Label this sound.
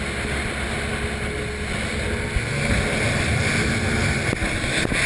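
diver breathing, boat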